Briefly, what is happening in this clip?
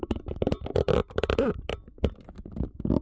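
Handling noise close to the microphone.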